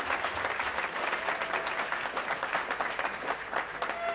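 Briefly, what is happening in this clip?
Audience applauding.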